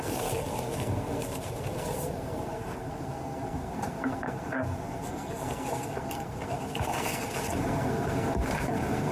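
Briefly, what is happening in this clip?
Light knocks, clicks and rustling as study things are taken out of a backpack and set down on a desk.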